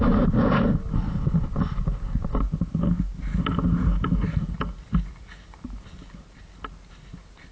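Irregular rustling, clicks and knocks of movement against an action camera held low over grass, loudest in the first second and dying away after about five seconds.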